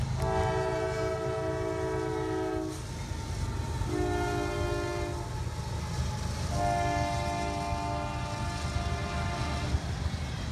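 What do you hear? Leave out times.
Approaching diesel locomotive sounding its multi-note air horn in a series of long and short blasts, the pattern used for a grade crossing, over a low engine and rail rumble that grows louder as it nears.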